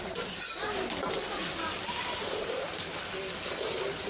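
Long metal spatula stirring and scraping curry in an iron wok, with a few sharp knocks of metal against the pan, over the low sizzle of the simmering sauce.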